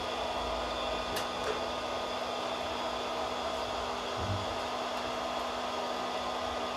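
Steady whir of an electric heat gun (building hair dryer) running, with two light clicks about one and a half seconds in.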